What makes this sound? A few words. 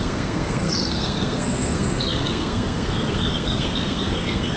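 birds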